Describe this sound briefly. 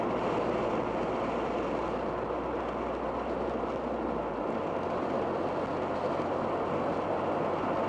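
Cabin noise of a 1987 Dodge Daytona Shelby Z cruising: the turbocharged four-cylinder engine and aftermarket muffler running under a steady hiss of tyres and wind.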